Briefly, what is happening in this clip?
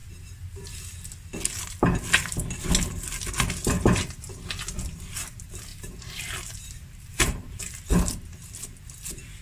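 Hands working soft, sticky yeast dough in a glass mixing bowl.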